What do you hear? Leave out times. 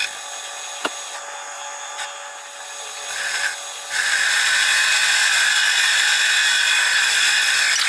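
Metal lathe trepanning a flywheel blank.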